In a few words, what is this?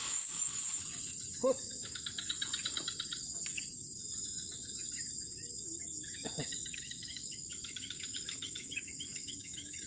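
insects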